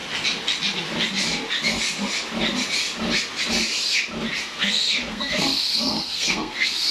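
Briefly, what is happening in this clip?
Newborn piglets squealing shrilly and repeatedly while they are picked up and handled.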